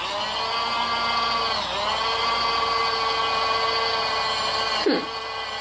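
The small battery-powered motor of a toy-sized mini washing machine whining steadily as it spins a wet makeup sponge in its drum. Its pitch sags briefly at the start as the sponge is pushed down into it, and again about two seconds in, then holds steady. A short knock comes about five seconds in.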